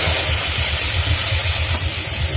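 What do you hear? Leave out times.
Wet spice paste poured into hot oil in an aluminium kadai, sizzling with a loud, steady hiss as its water turns to steam.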